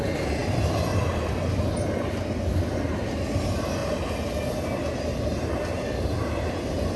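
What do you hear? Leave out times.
Double-stack intermodal freight cars rolling past at speed: a steady rumble of steel wheels on the rails.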